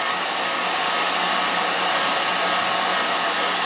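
Electric heat gun running, a steady rushing blow of hot air with a low hum, held about six inches from a Depron foam strip to soften it for bending.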